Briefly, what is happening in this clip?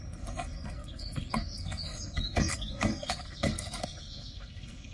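Hand-forged chef knife chopping through mutton and light rib bone onto a wooden cutting board: scattered sharp knocks, most of them in two clusters. Small birds chirp in quick repeated runs in the background.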